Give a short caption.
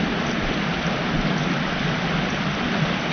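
Steady faint rush of fast floodwater flowing and swirling in a creek.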